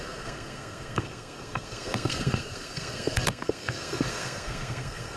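Ocean surf washing in the shallows, a steady rush of breaking water, with a few sharp clicks and knocks over it, the loudest two close together near the middle.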